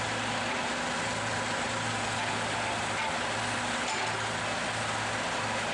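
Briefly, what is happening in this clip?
Diesel logging truck running steadily under way, engine hum over heavy road and wind noise.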